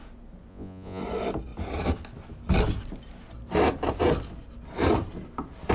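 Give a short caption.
Hand wood-carving gouge paring chips from a basswood blank.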